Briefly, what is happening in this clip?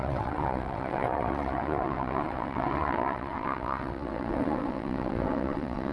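Jet aircraft engines.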